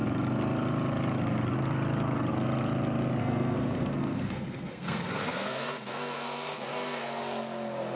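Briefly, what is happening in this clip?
Mud truck engines held at high revs while churning through mud, a sustained loud drone that wavers in pitch.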